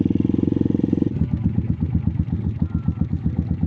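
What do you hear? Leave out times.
Dirt bike engine running steadily at an even pitch while riding a trail.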